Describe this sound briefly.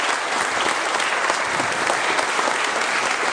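Audience applauding.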